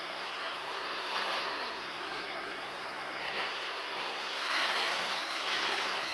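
Wind rushing over the microphone together with the wash of the sea on the beach: a steady rushing noise that swells about two-thirds of the way through.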